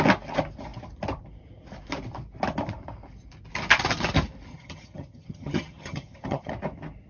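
A deck of tarot cards being shuffled and handled by hand: a run of irregular short swishes and rustles, with one longer swish about three and a half seconds in.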